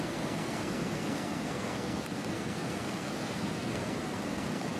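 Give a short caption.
The Garonne in flood: a fast, muddy torrent of swollen river water rushing and churning in a steady, loud, continuous noise.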